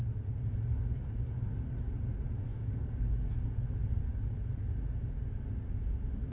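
Low, steady rumble of a moving commuter train heard from on board. It starts abruptly and begins to fade near the end.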